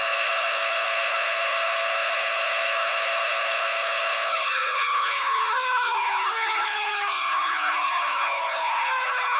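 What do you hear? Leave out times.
Miniature 3T22B siren sounding the attack signal.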